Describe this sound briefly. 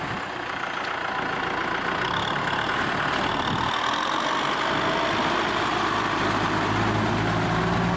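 Kubota M6040SU tractor's diesel engine running under load while its rotary tiller churns through flooded paddy mud.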